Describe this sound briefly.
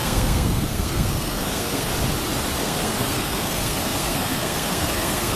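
Waterfall pouring down a rock face close by: a loud, steady rush of falling water.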